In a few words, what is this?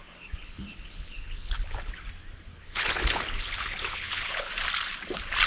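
fish splash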